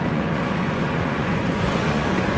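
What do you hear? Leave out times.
Steady road and engine noise of a car driving, heard from inside the moving car.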